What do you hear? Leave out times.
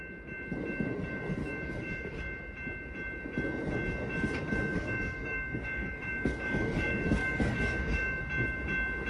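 Amtrak Superliner bilevel passenger cars rolling past close by.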